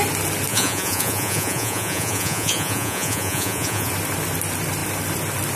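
A shredded-potato tikki frying in hot oil in a steel kadai over a low gas flame: a steady sizzle and bubbling, with a couple of faint clicks.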